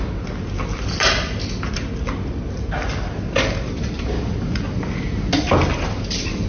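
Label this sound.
propeller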